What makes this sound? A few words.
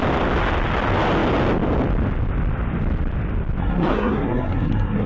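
wind noise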